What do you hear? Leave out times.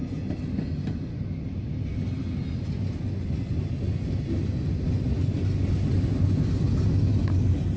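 Norfolk Southern freight cars (covered hoppers and boxcars) rolling past close by, with a steady heavy rumble of wheels on rail.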